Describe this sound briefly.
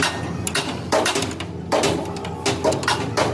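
Steel spanners clinking and knocking on a nut and bolt as they are worked, a run of irregular sharp metallic clicks, some coming in quick clusters.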